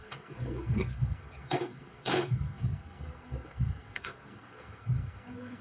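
Handling noise as a long ruler is picked up and moved over a glass tabletop: three sharp knocks and clicks, the loudest about two seconds in, with faint low bumps between them.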